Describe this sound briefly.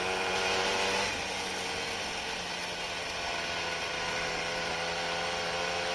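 Small, very loud engine of a vehicle being ridden, pulling hard.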